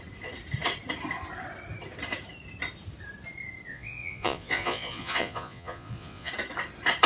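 Light, irregular clicks and taps of small metal parts as wheel nuts are started by hand on an RC truck's wheel hubs.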